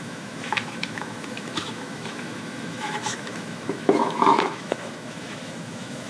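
Light handling sounds of a subwoofer recone assembly being lowered and test-fitted into its basket: scattered faint taps and rustles, with a brief cluster of knocks about four seconds in ending in one sharp click.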